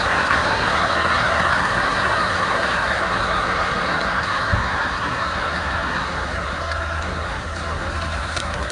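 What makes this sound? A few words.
truck engine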